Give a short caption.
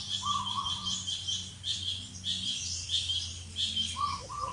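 White-eared brown doves calling.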